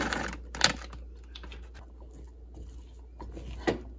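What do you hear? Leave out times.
Wooden spatula stirring and pressing fried rice with shredded mozzarella in a stainless steel pan: irregular scrapes and soft crunchy rustles, with a few sharp taps of the spatula against the pan.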